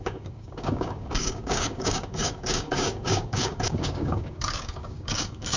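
Socket ratchet clicking rapidly, about five clicks a second, as it spins out a half-inch bolt holding a direct-drive washer's gear case. The clicking starts about half a second in and pauses briefly near the end before going on.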